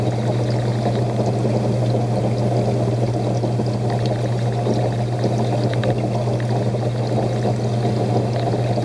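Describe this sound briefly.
Steady pouring and splashing of circulating water over a steady low hum.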